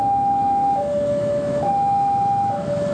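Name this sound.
crossing alarm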